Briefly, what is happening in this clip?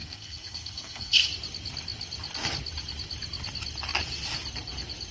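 A fishing net being hauled hand over hand out of a river into a boat, with water splashing and dripping off the mesh.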